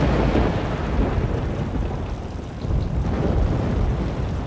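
Heavy rain with a deep thunder rumble, loudest at the start and dying away toward the end.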